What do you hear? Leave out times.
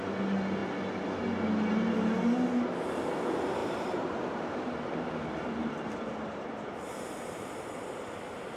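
Class 390 Pendolino electric multiple unit moving slowly along the platform. Its electric traction drive gives a whine of several steady tones that shift in pitch, over wheel-on-rail noise with a few knocks.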